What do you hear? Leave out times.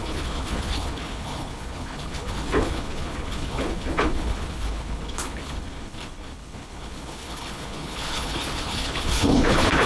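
Steady rain with water running off a corrugated roof edge, single drops and splashes standing out now and then.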